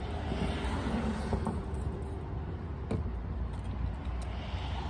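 Plastic trigger spray bottle hissing as it sprays water onto hands, about a second in and again near the end, with a single click about three seconds in. A steady low rumble runs underneath.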